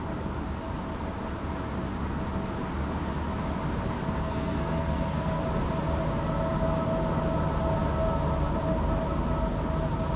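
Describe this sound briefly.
Steady rush of surf breaking on rocks, growing gradually louder, with a faint steady hum running through it.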